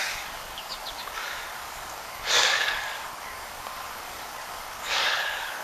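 Two faint breaths close to the microphone, about two and a half seconds apart, each a short rush that fades out. A few faint, very short high chirps come about a second in.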